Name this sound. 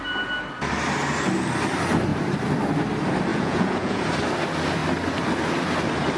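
heavy machinery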